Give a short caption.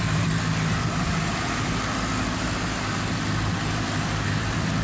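Diesel farm tractor engine running steadily at low revs as the rail-mounted tractor tows cable-drum trolleys along the track, heard inside a concrete railway tunnel.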